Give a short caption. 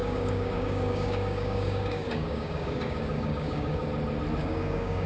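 Engine of a Venetian water bus (vaporetto) running steadily under way.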